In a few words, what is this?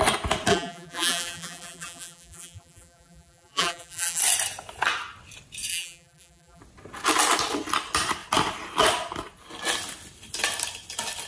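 shaken container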